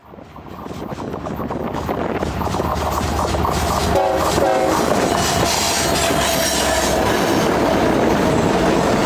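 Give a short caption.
CSX freight train's cars rushing past at speed, wheels clattering over the rails.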